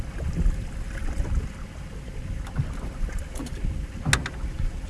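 Low, gusty rumble of wind buffeting the microphone on an open fishing boat, with a sharp click about four seconds in.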